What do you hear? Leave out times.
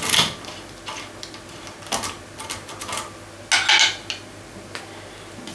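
Metal key sliding into and out of a Bricard Bloctout wafer cylinder, whose 14 springless wafers click and scrape against it. Several short clusters of sharp metallic clicks.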